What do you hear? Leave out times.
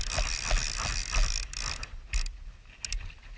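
Fly reel's click-and-pawl ratchet buzzing in short spurts.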